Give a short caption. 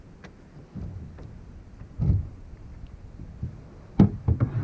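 Canoe being paddled on calm water: irregular dull knocks and thumps on the hull.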